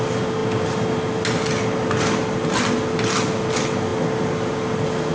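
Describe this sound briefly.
Metal spatula and flat scraper scraping and tapping on the steel plate of a rolled ice cream machine while the ice cream base is spread thin.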